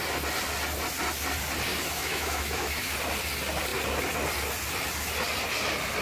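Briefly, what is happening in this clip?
High-pressure washer lance spraying a water jet against a truck's side panels, fuel tank and front wheel: a steady hiss, with a steady low hum underneath.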